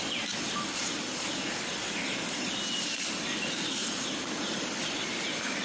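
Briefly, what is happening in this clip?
Outdoor ambience of birds chirping and insects buzzing.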